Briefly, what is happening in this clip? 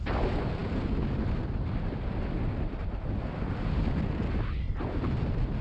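Wind rushing and buffeting over the camera microphone of a paraglider in flight, loud and steady.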